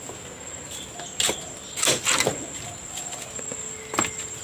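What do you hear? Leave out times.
Walking along a garden path, with a handful of short sharp knocks and scuffs.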